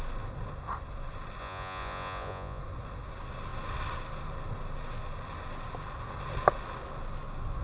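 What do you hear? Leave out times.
Sportfishing boat underway.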